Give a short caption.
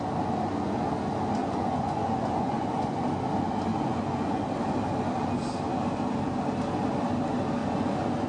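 Rome Metro Line C driverless train running through a tunnel, heard from inside the front car: a steady roar of wheels on rail, with a steady hum underneath.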